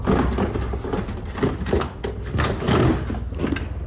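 Irregular clicks, knocks and rustling of small objects being handled and moved about.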